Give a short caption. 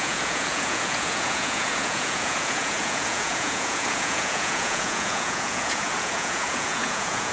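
Steady rushing of a rocky hill stream flowing over stones.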